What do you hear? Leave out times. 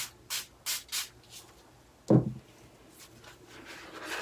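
Paper towels rustling and rubbing.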